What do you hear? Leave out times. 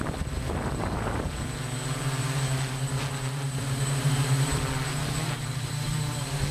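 Small multirotor drone's motors and propellers humming steadily in flight.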